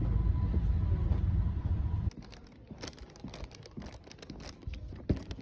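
Steady low rumble of a moving vehicle that cuts off suddenly about two seconds in. After it come quieter, irregular light clicks and crinkling.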